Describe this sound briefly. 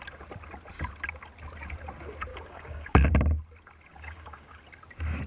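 Plastic kayak under way on a river: water splashing and swishing along the hull, with irregular knocks and low thumps carried through the hull, several of them loud.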